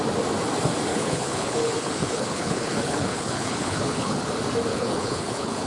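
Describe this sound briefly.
Polregio passenger train hauled by an EP07P electric locomotive rolling past along the platform: steady rumble of wheels on rail with a thin squealing tone from the wheels and scattered clicks over the rail joints as the coaches go by.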